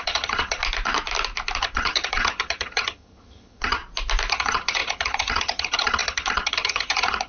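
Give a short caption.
Typing on a GMMK Pro mechanical keyboard with lubed Gazzew Boba U4T tactile switches, Durock stabilizers and PBT keycaps on a polycarbonate plate.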